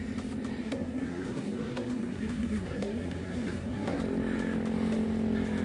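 A small engine running at a steady pitch and growing gradually louder, with scattered light clicks and rattles over it.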